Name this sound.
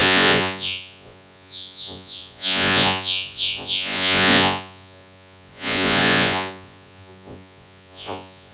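sewing machine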